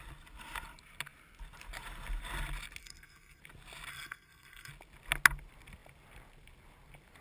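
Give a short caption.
Underwater water movement and handling noise around a freediver's speargun, coming in irregular surges.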